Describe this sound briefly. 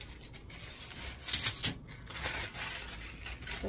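A plastic bag crinkling and rustling as it is handled.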